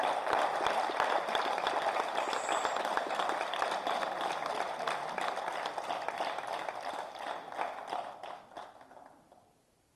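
Audience applauding, a dense patter of hand claps that thins out and dies away about nine seconds in.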